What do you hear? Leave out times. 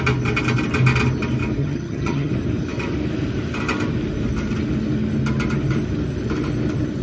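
Tow vehicle's engine running steadily as it pulls a loaded boat trailer up a gravel beach out of the water, with the crunch and crackle of tyres on gravel.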